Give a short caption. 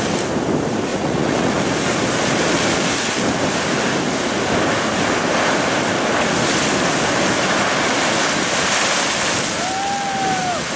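Fountain Geyser erupting: a steady rushing of water and steam, with wind on the microphone.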